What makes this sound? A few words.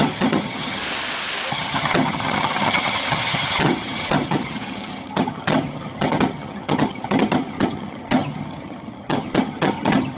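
fireworks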